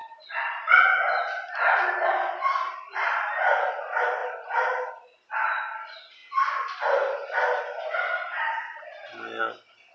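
Dog vocalizing: a run of short, high whines and grumbles, one after another.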